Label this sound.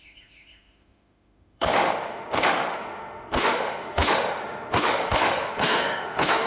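pistol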